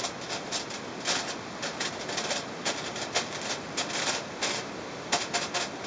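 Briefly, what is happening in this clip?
Sharpie marker scratching across aluminium foil over a pan in short irregular strokes as a word is written, with light foil crinkling under the hand.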